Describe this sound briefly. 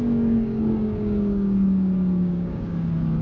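Lamborghini Huracán Tecnica's naturally aspirated V10 heard from inside the cabin as the car slows, its note gradually falling in pitch. Four short rev blips, one with each downshift, punctuate it over steady tyre and road rumble.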